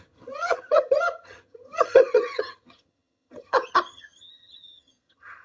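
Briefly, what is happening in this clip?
A person laughing hard in bursts of short 'ha' pulses.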